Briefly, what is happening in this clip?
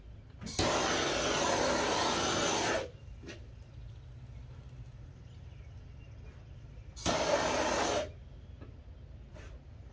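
Heat gun blowing hot air to evaporate the alcohol from wet dye layers.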